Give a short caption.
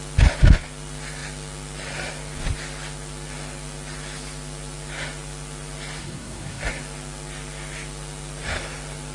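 A man breathing hard under exertion on an indoor spinning bike.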